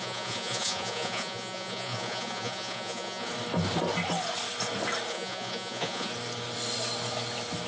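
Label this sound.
handling noise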